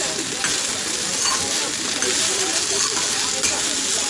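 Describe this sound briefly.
Sliced okra frying in oil in a metal kadhai, sizzling steadily as a spatula stirs it, with a few scattered clicks of the spatula striking the pan.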